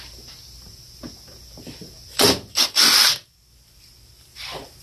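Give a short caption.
Cordless driver run in short bursts against the screws of a Mikuni carburetor's fuel assist pump cover.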